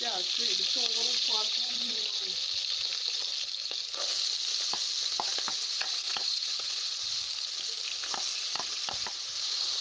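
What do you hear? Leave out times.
Beef pieces sizzling in hot oil in an aluminium pot, stirred with a wooden spoon that gives scattered light clicks against the pot.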